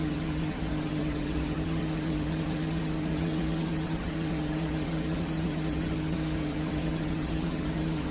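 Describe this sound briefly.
Steady electrical hum made of several fixed tones, with faint hiss over it; nothing else is heard.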